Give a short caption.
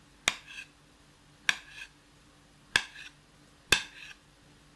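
Kitchen knife chopping beetroot.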